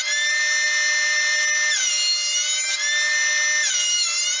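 Benchtop jointer running with a high whine while a block of cypress pine is pushed across its cutter head. The whine sags in pitch and picks back up roughly every second as the wood is fed over the blades.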